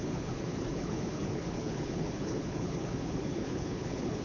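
Steady cabin noise inside a jet airliner during descent: an even, low rush of engine and airflow noise with no changes.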